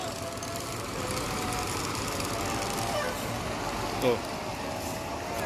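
Intercity diesel bus engine running as the bus pulls in, over the steady noise of a crowded terminal. A short spoken word comes about four seconds in.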